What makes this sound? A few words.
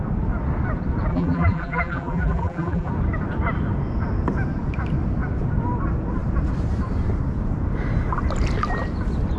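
bird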